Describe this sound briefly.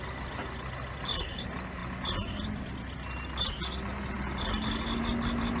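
Engine of an earthmoving machine working on land leveling, its pitch repeatedly rising and falling as the load changes. A high repeated beeping and a fast clattering run through it.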